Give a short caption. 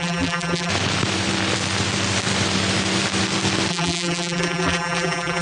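Old film soundtrack running with no sound on it.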